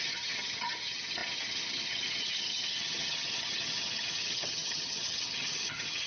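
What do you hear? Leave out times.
Chicken breast sizzling in butter in a stainless steel sauté pan, a steady frying hiss, with a few light clicks of a metal spoon against the pan.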